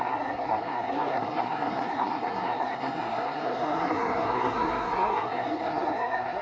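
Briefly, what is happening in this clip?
Drill press running steadily while a 16 mm bit bores shallow 8 mm-deep holes into a scrap wood block.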